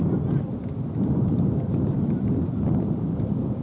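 Wind buffeting the camera microphone, a low rumble that swells and eases.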